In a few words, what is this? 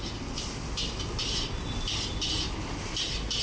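wok spatula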